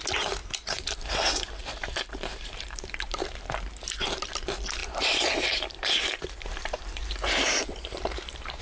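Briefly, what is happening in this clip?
Close-miked chewing and biting of spicy braised pork knuckle: a run of short, irregular mouth sounds with a few longer ones.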